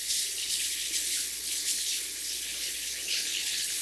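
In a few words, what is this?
running water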